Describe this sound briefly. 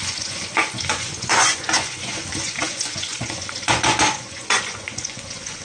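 Whole spices, garlic and dried red chillies frying in oil in a kadai for a tempering: a steady sizzle.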